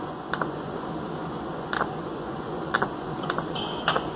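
About five sharp clicks from someone working a laptop, spaced roughly a second apart, over a steady low hum.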